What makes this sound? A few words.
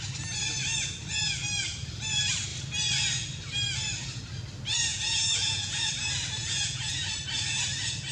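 animal call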